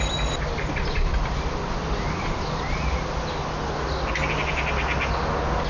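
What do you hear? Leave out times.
Outdoor ambience.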